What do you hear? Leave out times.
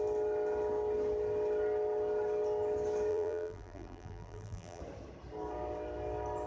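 Train horn with several notes at once, sounded in the grade-crossing pattern of long, long, short, long, as a train approaches a road crossing. It is heard from inside a passenger coach over the steady rumble and clatter of the car riding the rails.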